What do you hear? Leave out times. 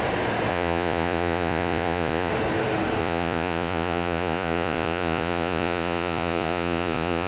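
Tohoku Shinkansen bullet train pulling into the platform and slowing to a stop.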